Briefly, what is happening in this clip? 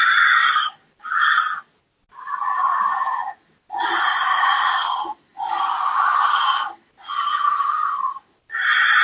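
Ujjayi breathing.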